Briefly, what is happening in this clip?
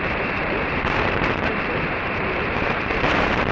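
Weak long-distance medium-wave AM signal on 954 kHz demodulated by a software-defined radio.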